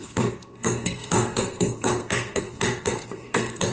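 Plastic utensil knocking and scraping against the dish in quick, even strokes, about four a second, as macaroni is scooped up fast.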